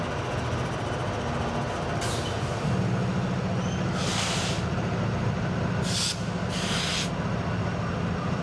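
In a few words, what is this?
diesel locomotive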